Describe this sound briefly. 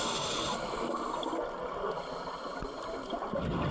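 A scuba diver breathing through a regulator underwater.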